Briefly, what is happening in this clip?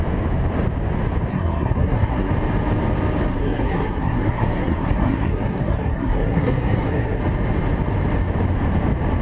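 ATV (quad) engine running steadily at a cruising pace, with the rumble of tyres rolling over a gravel track.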